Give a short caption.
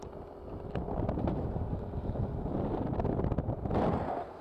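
Loud wind buffeting on the microphone of a camera carried on a moving Yamaha NMAX scooter, with the scooter's engine running faintly underneath.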